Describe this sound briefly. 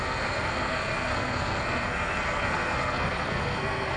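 2009 International 4300 bucket truck with its DT466 turbo diesel running.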